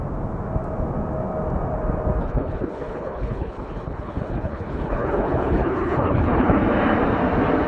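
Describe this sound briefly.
Boeing 777 jet engines on approach with the landing gear down, passing low overhead.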